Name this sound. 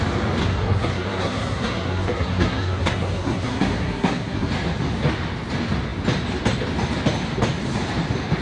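diesel train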